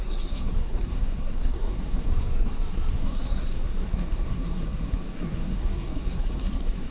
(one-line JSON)
{"title": "Črnotiče, Črni Kal, Slovenia - Cargo train", "date": "2020-07-10 08:25:00", "latitude": "45.55", "longitude": "13.89", "altitude": "392", "timezone": "Europe/Ljubljana"}